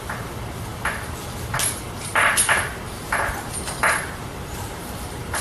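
Soft, short rustling scrapes of fingers and fly-tying thread being handled at the hook, about nine of them at irregular intervals.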